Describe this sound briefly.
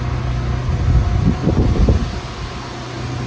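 A steady low mechanical hum made of several fixed tones.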